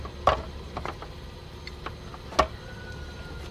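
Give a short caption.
Irregular clicks and knocks as a thermostat housing is wrestled by hand out of a Duramax diesel engine bay, with parts and hoses knocking against the engine, over a steady low hum.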